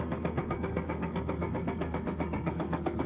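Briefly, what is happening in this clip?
Excavator-mounted hydraulic rock breaker hammering rock in a rapid, even rhythm, over the steady running of the Tata Hitachi excavator's engine. The hammering pauses briefly a few times.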